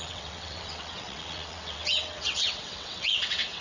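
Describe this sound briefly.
Small songbirds singing and calling, with repeated rapid trills and short chirps, over a faint steady low hum.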